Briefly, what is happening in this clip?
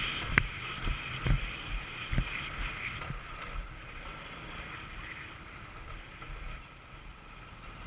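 Moped running steadily with wind buffeting the microphone and a low rumble from the rough dirt road. Sharp thumps as the bike jolts over bumps.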